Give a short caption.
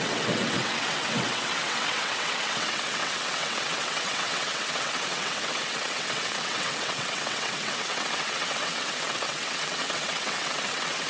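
Heavy rain falling on a tent in a steady hiss.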